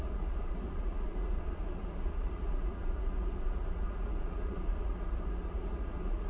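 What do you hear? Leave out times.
Steady engine hum and cabin rumble heard from the upper deck of a London double-decker bus held at a red light.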